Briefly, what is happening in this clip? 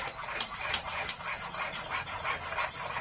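A file rasping on a thin steel wire held against a wooden block, in quick, even back-and-forth strokes, as when a hook's point is filed by hand.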